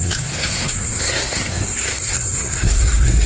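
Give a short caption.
Steady high-pitched drone of insects in a grassy field.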